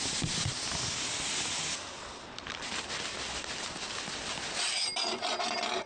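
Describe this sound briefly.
A run of dalgona-making handling sounds: sugar rustling and pouring, a wooden stick scraping and stirring sugar in a small metal ladle, and scattered taps and clinks of metal utensils.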